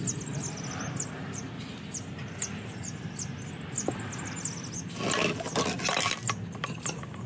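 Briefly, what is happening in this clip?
Terracotta pots and clay saucers being picked up and set down on a wooden potting table: scattered short knocks and clinks.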